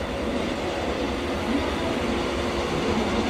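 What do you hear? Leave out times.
Class 295 diesel-hydraulic shunting locomotive running at slow speed as it approaches with a train of grain hopper wagons: a steady engine drone over the rumble of the train on the rails, growing a little louder as it comes closer.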